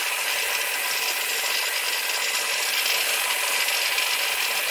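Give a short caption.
Compressed-air paint spray gun hissing steadily as it sprays silver paint onto motorcycle engine parts.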